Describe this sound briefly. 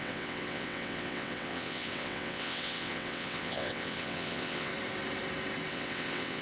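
Mori Seiki SL-3H CNC lathe's spindle and chuck running steadily at 1500 RPM in high gear: an even mechanical hum with a high, steady tone over it.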